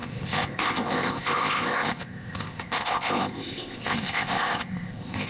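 Steel mason's trowel scraping and spreading mortar across the top of a brick course in a series of strokes, some short and one about a second and a half long, with brief pauses between. This is the mortar bed for the next course being levelled against a straightedge.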